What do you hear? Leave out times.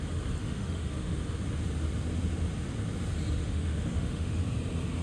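Steady drive-by noise heard from inside a moving car: low engine and tyre rumble with a constant hiss on top.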